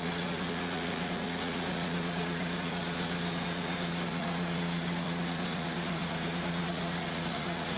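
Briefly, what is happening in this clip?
Wood-Mizer LT35 portable band sawmill running steadily under load, its band blade sawing a slab off a walnut log.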